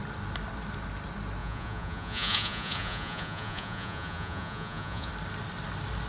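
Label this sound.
frying chicken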